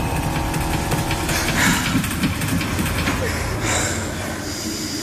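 Low, steady engine-like rumble that fades a little near the end.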